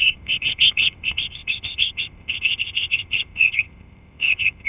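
A small bird chirping: quick runs of short, high-pitched chirps, about eight a second, with a brief break near the end.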